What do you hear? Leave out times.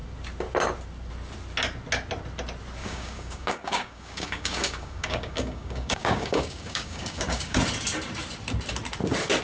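Irregular metallic clinks and taps of hand tools on the ATV's rear axle castle nut as the cotter pin is worked out and a 22 mm socket is fitted over the nut, over a low steady hum.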